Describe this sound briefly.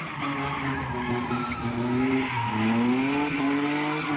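A drift car sliding through a demo run: its engine revs up and falls back over and over as the rear tyres screech.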